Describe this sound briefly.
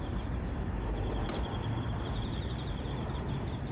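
Outdoor ambience: an insect trills at a steady high pitch in long stretches that start and stop several times.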